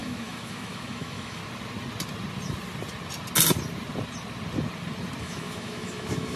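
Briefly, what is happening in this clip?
Stick-welding arc struck briefly on a steel tie rod end, giving short crackling bursts.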